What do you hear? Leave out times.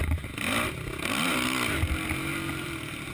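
Racing quad's engine revving hard and easing off again and again, its pitch sweeping up and down, cutting out briefly a few times, heard on a helmet camera over a steady rush of wind and knocks from the rough track.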